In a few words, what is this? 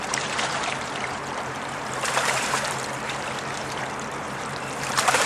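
waves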